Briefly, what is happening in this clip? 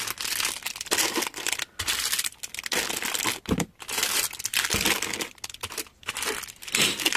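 Small plastic bags of fuse beads crinkling and rustling as they are handled and shifted around in a cardboard box, the sound coming and going with short silent breaks.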